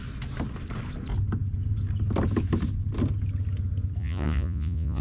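A small boat's motor starts up a little over a second in and runs as a steady low hum, with scattered small knocks and clicks over it.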